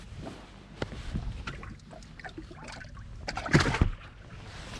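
Handling noises in a fishing boat as a walleye is put into the livewell: scattered knocks and rattles, then a loud splash and thump a little before four seconds in. A low steady rumble of the boat's motor runs underneath.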